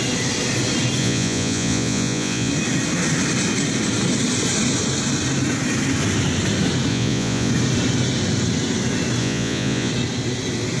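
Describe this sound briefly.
Norfolk Southern double-stack intermodal freight cars rolling past on the rails: a loud, steady rumble and rattle of steel wheels and car bodies.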